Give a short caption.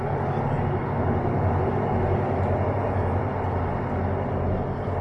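Passenger train running along the track, heard in the vestibule between carriages: a steady, loud rumble of wheels and running gear with a low hum underneath.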